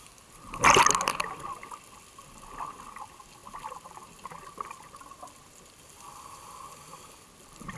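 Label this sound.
scuba bubbles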